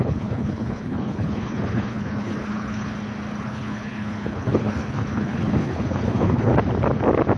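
Aquila A211GX light aircraft's Rotax 912 four-cylinder engine and propeller running steadily at low taxiing power, a constant hum. Wind gusts rumble over the microphone, strongest near the end.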